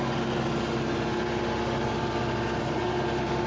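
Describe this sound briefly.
John Deere 4066R compact tractor's diesel engine running steadily while the loader grapple is worked, with steady tones that come and go over the engine note.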